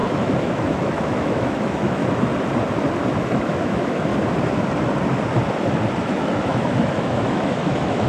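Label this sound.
flowing water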